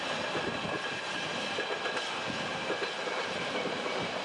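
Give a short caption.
A train passing close by at a steady speed, its wheels rumbling continuously on the rails, with a thin steady high-pitched whine over it.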